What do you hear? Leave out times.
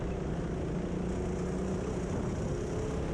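Go-kart engine heard from on board, running hard at full throttle.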